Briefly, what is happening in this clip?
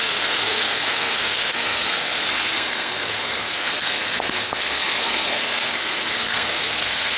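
Foundry work noise by a tilting crucible furnace.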